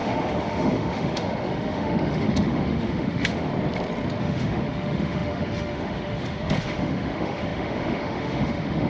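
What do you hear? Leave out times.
Steady rolling noise of a bicycle ride, tyres on the path with wind on the microphone.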